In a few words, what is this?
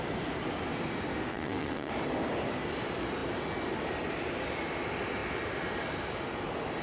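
jet engine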